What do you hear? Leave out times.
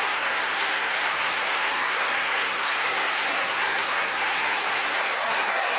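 A concert audience applauding steadily.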